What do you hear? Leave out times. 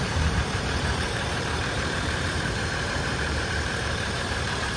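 A 3.0-litre V6 EcoDiesel engine in a Ram 1500 pickup idling steadily, a constant low rumble with no revving.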